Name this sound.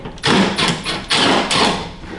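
power driver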